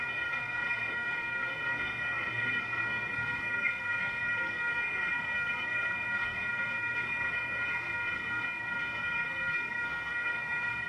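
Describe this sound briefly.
Railroad grade-crossing warning bells ringing continuously as several steady, unchanging tones, the crossing signal activated for an approaching train.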